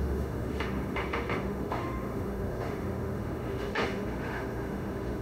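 A serving utensil clicking and scraping against a frying pan as pancake pieces are lifted out onto a plate: a few light clicks about half a second in, then one sharper knock about three and a half seconds in.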